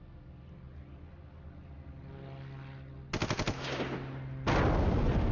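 Dark film score with low held notes, then about three seconds in a short, rapid burst of machine-gun fire. Near the end a much louder sustained roar of battle noise comes in suddenly.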